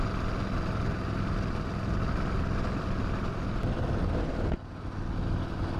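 Vintage motorcycle engine running under way, with wind rushing over the microphone. The level drops sharply for a moment just under four and a half seconds in, then the same sound carries on. The rider fears that water is getting into the fuel.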